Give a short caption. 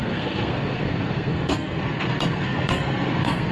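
Small hand hammer striking a chisel held on a steel anvil block, cutting or marking a thin piece of steel.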